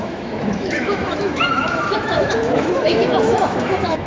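Indistinct chatter of several people's voices in a large sports hall.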